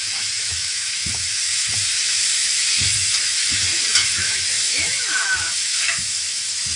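Asparagus sizzling in melted butter in a frying pan, a steady hiss, with the clicks and scrapes of a utensil stirring it against the pan; one sharper click about four seconds in.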